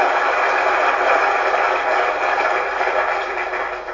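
Audience laughing and applauding, the applause fading away near the end.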